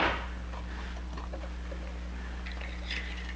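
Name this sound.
plastic toy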